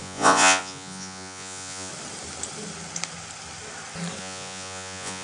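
Coriander-leaf fritters deep-frying in hot oil in a wok, sizzling steadily, with a brief louder burst about half a second in.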